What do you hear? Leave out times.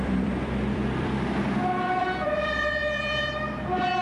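British Rail Class 158 diesel multiple unit's underfloor engine running at the platform.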